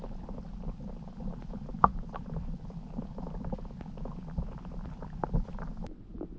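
Muffled underwater sound of river water flowing, heard through a camera submerged in the current: a steady low rumble with many small clicks and ticks over it. The higher part of the sound drops away about five and a half seconds in, leaving it duller.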